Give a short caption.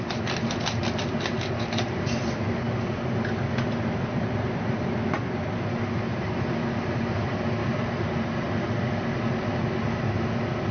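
A steady machine hum, like a fan or other appliance motor running.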